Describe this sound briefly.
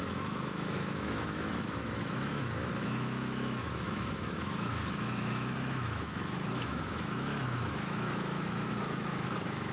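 Motorcycle engine running steadily under way at low trail speed over rough dirt, heard from the rider's own bike, with the pitch wavering a little as the throttle is worked.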